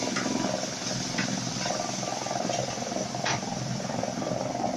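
Distant helicopter flying past: a steady, rapid low pulsing of the rotor under a hissing noise, with a few faint clicks.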